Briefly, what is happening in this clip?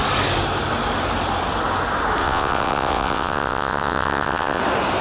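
Cars of a motorcade passing on the street: a steady rush of engine and tyre noise.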